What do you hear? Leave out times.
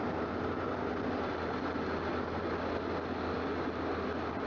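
BMW motorcycle engine running at a steady road speed under wind and road noise, its engine note coming up more clearly now and then before sinking back into the rush of air.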